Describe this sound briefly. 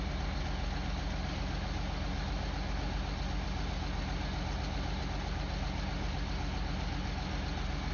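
Engine of a heavy road-construction machine running steadily.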